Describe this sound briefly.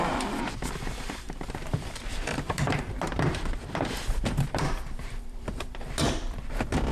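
Car interior trim being worked into place by hand: a carpet-backed plastic rear side panel and the seat bolster knocked and shifted, giving irregular knocks, thunks and rustling.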